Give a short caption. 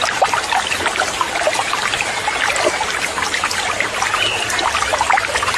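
Steady trickling, crackling background of running water.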